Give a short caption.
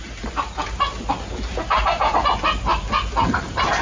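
Game chickens clucking faintly.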